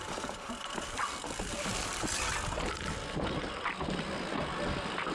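Mountain bike rolling down a dirt singletrack trail: a steady rumble of tyres on dirt with irregular knocks and rattles as the bike goes over roots and rocks.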